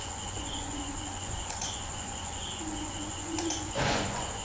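Two faint mouse clicks, a couple of seconds apart, over a steady background of chirping crickets and a low electrical hum.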